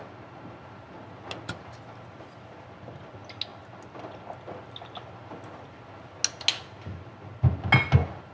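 Light clicks and clinks of kitchen utensils at a saucepan: a few scattered ticks, then a quick cluster of knocks with a brief ring near the end.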